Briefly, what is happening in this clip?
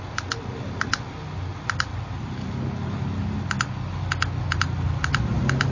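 Small plastic button clicks, pressed one after another at an uneven pace, typical of the inline control button on a USB ring light being pressed to switch it on and step through its brightness and colour settings.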